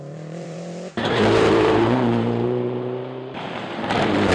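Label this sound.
rally car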